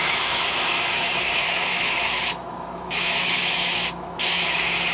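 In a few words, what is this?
airbrush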